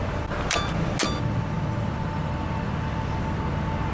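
Two sharp clicks about half a second apart over a faint steady hum.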